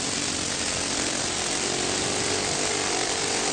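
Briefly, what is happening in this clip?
High-pressure washer jet spraying onto a plastic fidget spinner: a steady, loud hiss of water.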